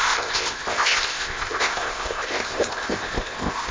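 Stream water running steadily, with scattered light knocks and clatter of camp gear being handled and packed away.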